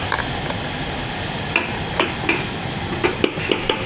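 Scattered sharp knocks and clicks, about a dozen, mostly in the second half: hands, feet and the camera bumping the rungs, handles and metal structure while climbing up through the hatch.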